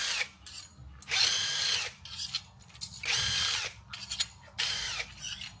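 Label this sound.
impact wrench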